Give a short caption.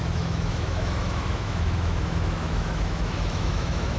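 City street traffic: a steady low rumble of vehicle engines.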